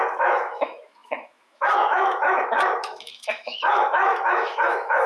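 A dog barking in quick runs of about four barks a second, three runs with short pauses between them.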